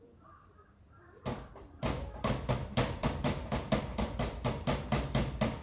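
A fast, even series of sharp knocks or clicks, about five or six a second, starting about two seconds in after a single knock.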